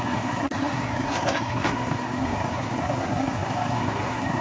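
Steady low hum of a small motor, with a few light clinks about one and a half seconds in as a glass lid is set on a pot of stew.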